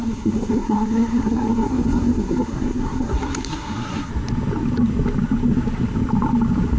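Underwater sound picked up by a camera in its waterproof housing: a steady low rumble with a faint hum running through it, cutting off suddenly near the end.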